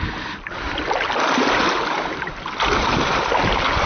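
Water sloshing and splashing around the legs of people wading through a shallow river, growing louder near the end.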